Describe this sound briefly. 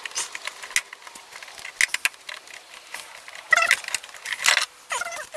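Scattered clicks, knocks and clatter of tools and parts being handled, moved and set down on a wooden workbench, with quiet shuffling between the knocks.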